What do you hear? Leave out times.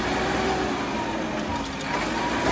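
Mack LEU garbage truck's engine revved hard again and again.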